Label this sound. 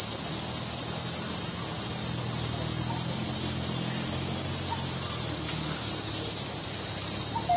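insects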